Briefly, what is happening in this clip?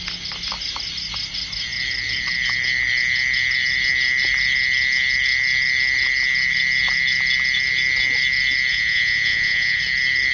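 Night chorus of crickets and other insects trilling steadily.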